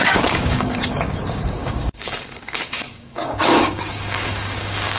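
A shovel digging into loose soil, with scraping and crunching dirt that fades over the first two seconds. After a short silence, a single brief scratch comes a little past the middle.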